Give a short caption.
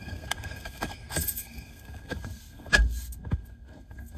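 Car keys jangling and clicking at the ignition.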